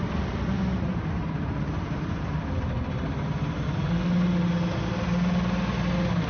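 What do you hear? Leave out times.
Diesel engine of a front-loading garbage truck running as the truck drives up and passes close by, slowly growing louder.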